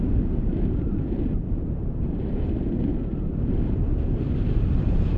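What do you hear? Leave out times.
Wind from a tandem paraglider's flight rushing over the microphone of a pole-mounted action camera: a steady, loud low rumble of wind noise.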